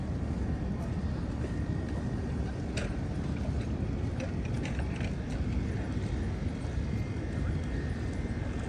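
Outdoor street ambience heard while walking: a steady low rumble with a few scattered light clicks and knocks, and a faint thin tone in the last few seconds.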